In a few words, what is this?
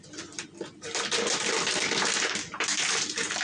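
plastic packaging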